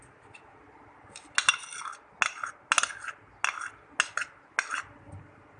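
A metal spoon clinking and scraping against a ceramic bowl of spices and ginger-garlic paste: a quiet start, then a series of sharp clinks from about one and a half seconds in.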